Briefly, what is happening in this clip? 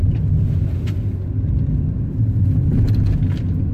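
Car driving, heard from inside the cabin: a steady low rumble of engine and tyres, with scattered light knocks and a couple of brief hissing patches.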